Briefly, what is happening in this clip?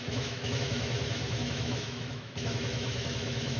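Chinese lion dance percussion played live: a big drum beating under loud, continuous clashing cymbals.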